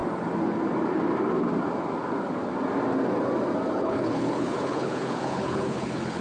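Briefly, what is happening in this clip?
Ride vehicle moving through a dark attraction: a steady low hum under a dense, continuous wash of noise.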